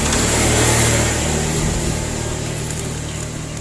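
Small single-cylinder motorcycle engine of a Honda Supra-type underbone bike idling steadily, slowly getting quieter.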